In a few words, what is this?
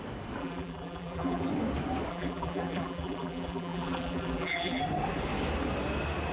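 tram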